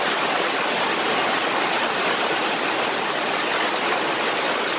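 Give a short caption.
Steady rain falling, an even hiss that doesn't let up.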